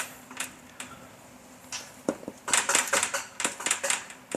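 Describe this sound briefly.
Marker pen writing on a whiteboard: quick taps and scratchy strokes of the felt tip against the board.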